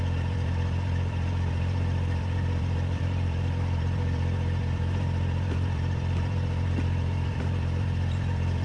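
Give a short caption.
Mini excavator's diesel engine running steadily at an even speed.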